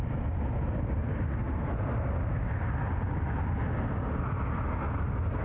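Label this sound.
jet engine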